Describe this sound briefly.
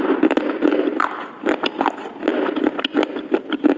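Close-up chewing: a person biting and chewing food near the microphone, with a steady run of small crunching, crackling and wet mouth clicks.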